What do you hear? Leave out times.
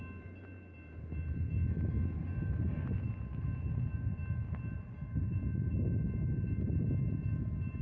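Railroad crossing bell ringing steadily as the gates come down, over a gusty low rumble.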